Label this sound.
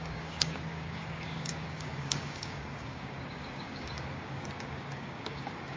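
twigs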